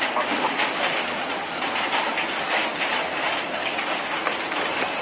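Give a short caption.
Young puppies whimpering and crying in short, high-pitched squeals.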